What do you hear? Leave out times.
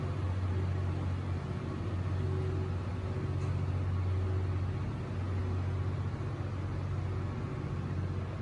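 Cassiopeia Kikō sleeper train's E26 series coaches pulling out and rolling past.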